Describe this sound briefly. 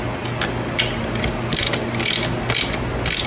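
A hand ratchet clicking in short runs as it snugs down the Dana 30 differential's bearing cap bolts.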